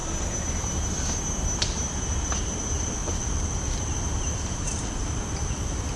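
Insects droning steadily in one continuous high-pitched tone, over a low background rumble.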